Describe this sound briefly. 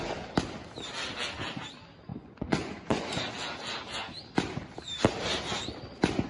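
Brothers Pyrotechnics Cobalt Bomb 500-gram firework cake firing shot after shot: about seven sharp bangs at uneven intervals, with a hiss between them.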